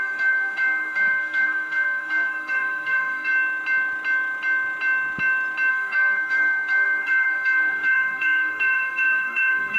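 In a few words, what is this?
level crossing bell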